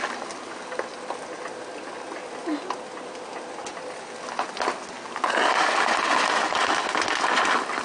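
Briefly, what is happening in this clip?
Beaten eggs sizzling in a nonstick frying pan, with a metal spoon scraping and pushing them around in three louder spells of stirring.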